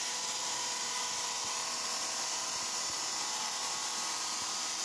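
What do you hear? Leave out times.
Motorized circular stone-cutting saw slicing through a tile strip: a steady, unbroken high whine of the blade in the stone.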